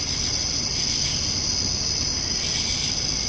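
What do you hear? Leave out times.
Crickets chirping at night: a steady high trill.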